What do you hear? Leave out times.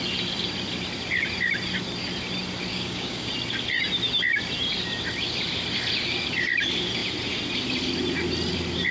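Wild birds calling outdoors.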